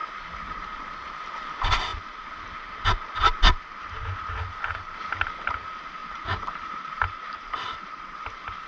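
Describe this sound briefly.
Water lapping against a paddleboard, with a steady high tone underneath and scattered clicks and knocks from handling fishing tackle while tying on a jig head.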